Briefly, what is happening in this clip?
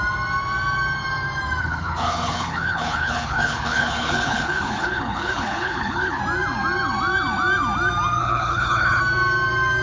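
Several fire truck sirens sounding at once as the trucks pass in procession. Slow rising-and-falling wails overlap fast repeated yelps.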